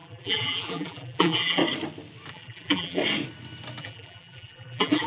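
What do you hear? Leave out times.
A spatula scraping and stirring poha with peanuts in a kadhai, in about five separate strokes.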